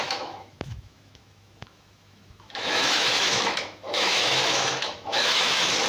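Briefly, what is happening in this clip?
Knitmaster 324 knitting machine carriage pushed back and forth across the needle bed.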